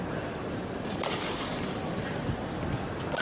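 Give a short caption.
Badminton rackets striking a shuttlecock in a rally.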